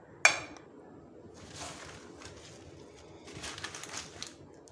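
A glass plate knocks sharply against the tabletop about half a second in, then dry corn husks rustle twice as they are gathered up and cleared away.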